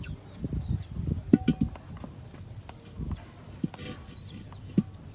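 Knocks and clinks of cooking gear at a clay charcoal stove as charcoal, metal tongs and a large steel wok are handled. The sharpest knock, about one and a half seconds in, leaves a brief metallic ring. Chickens and small birds call in the background.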